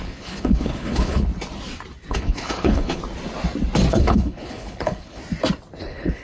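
A dog moving about and rummaging among paper and bags: scattered knocks and rustles, busiest about three and a half to four and a half seconds in.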